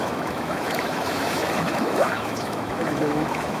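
Steady rush of flowing river water, an even noise without breaks.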